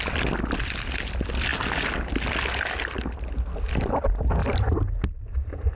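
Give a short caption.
Seawater rushing and splashing over a camera at surfboard level in the surf, with heavy buffeting rumble on the microphone.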